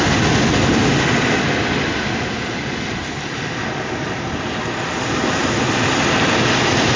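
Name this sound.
ocean surf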